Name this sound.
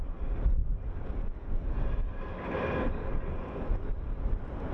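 fire engine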